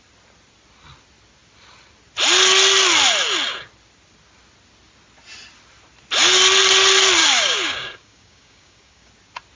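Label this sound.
pencil sharpener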